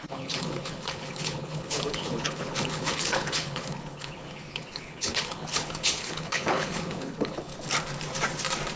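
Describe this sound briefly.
Wood fire in a cauldron stove.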